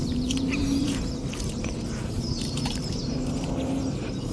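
Small scattered clicks and ticks of fishing line and a reel being picked at to clear a backlash (a "bird's nest"), over a low steady hum.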